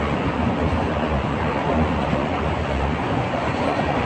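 Passenger train coach running at speed, heard from its open doorway: a loud, steady rumble and rattle of wheels on the rails.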